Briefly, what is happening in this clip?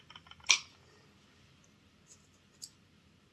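Light clicks and taps of small metal motor parts being handled while the magnet is taken out of a model locomotive's motor. A few sharp clicks.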